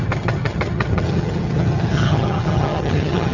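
Knife chopping rapidly on a wooden cutting board, about six or seven strokes a second, stopping about a second in; a steady low hum carries on underneath.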